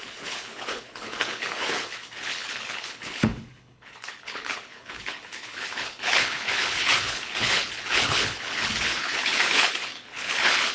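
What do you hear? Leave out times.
Clear plastic wrapping crinkling and rustling as it is pulled off a new tripod.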